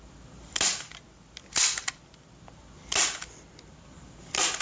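Light-duty hand staple gun firing staples through wet watercolor paper into a Homasote board: five sharp snaps, about one every second and a half.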